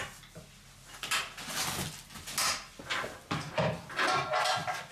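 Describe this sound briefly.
Plastic footrests and foot straps of a SportPlus SP-MR-020 rowing machine clicking and rattling as feet are strapped in: a string of irregular knocks and scrapes.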